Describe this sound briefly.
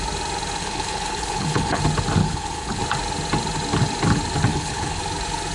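Small benchtop cue lathe's motor running with a steady hum.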